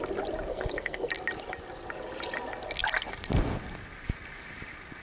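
Muffled gurgling and bubbling of water around a submerged camera, with a few sharp splashes about two and a half seconds in.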